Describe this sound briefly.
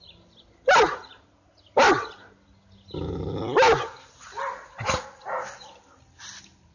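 Great Dane barking.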